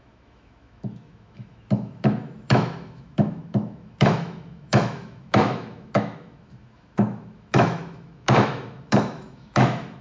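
Meat cleaver chopping raw chicken on a round wooden chopping block: a couple of light taps, then about fourteen sharp chops, a little under two a second, in an uneven rhythm that stops about nine and a half seconds in.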